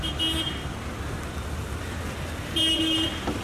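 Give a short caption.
Street traffic with a steady engine rumble, and two short car-horn toots.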